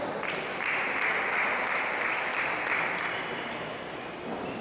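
Table tennis balls clicking off bats and tables at several tables around a sports hall, over a loud, steady rushing noise that switches on about half a second in and drops back near the end.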